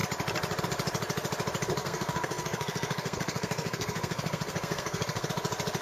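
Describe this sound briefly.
A small tour boat's engine running steadily under way, a rapid, even beat that does not change.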